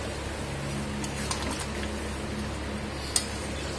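Potol-and-prawn curry, freshly thinned with water, heating in an iron kadai on a gas burner: a steady low hiss with a hum under it, and a faint click about three and a half seconds in.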